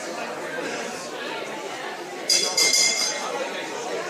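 Boxing ring bell rung in a short burst of ringing strikes about two and a half seconds in, signalling the start of the round, over steady crowd chatter in a hall.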